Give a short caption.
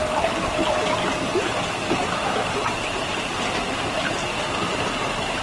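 Small waves lapping faintly at a lake's edge.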